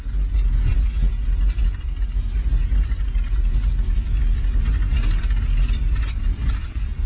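Car driving on a rough dirt road, heard from inside the cabin: a loud, heavy rumble of engine and tyres with frequent rattles and knocks from the bumps.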